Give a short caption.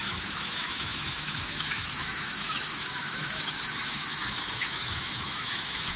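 Water jets at a pool's water play structure spraying and splashing down onto a slide and into the pool: a steady gushing.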